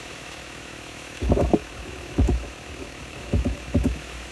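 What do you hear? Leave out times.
Several soft, dull thumps and bumps at irregular intervals, handling and movement noise close to the microphone, over faint room hiss.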